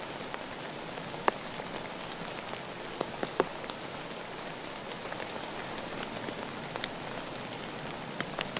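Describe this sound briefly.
Steady rain falling, an even hiss with scattered sharp drops and a few louder single drop hits now and then.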